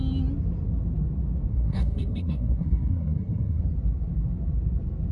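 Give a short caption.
Steady low road and engine rumble of a moving car heard from inside the cabin.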